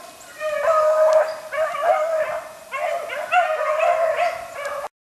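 A pack of beagles baying on a rabbit's trail: several overlapping drawn-out howling voices, the hounds in full cry. The baying stops abruptly about four and a half seconds in.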